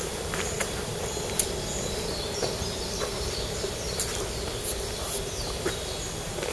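Outdoor ambience under trees: a steady background hum with faint bird chirps, broken by a few light footsteps on a paved path.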